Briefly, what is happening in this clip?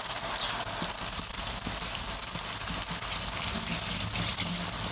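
Breaded pork chop frying in shallow hot oil in a steel wok.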